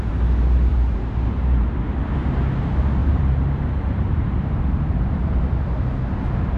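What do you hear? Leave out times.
City street traffic: motor vehicles running close by.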